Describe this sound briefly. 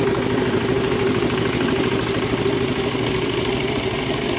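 An engine idling steadily, an even continuous hum that holds the same speed throughout.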